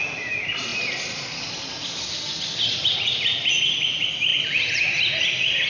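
Several caged songbirds singing together, with busy, fast chirps and trills that overlap and grow louder about halfway through.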